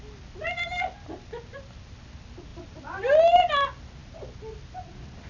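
Puppy whining behind a baby gate: a short high whine about half a second in, then a longer, louder one that rises and falls in pitch around the middle.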